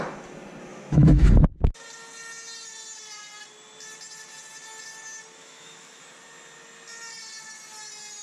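A few knocks and a loud thump, then a small corded rotary grinding tool running against a steel ATV lower A-arm, deburring it: a steady high whine that wavers a little in pitch.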